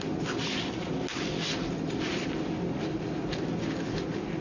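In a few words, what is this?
snap fastener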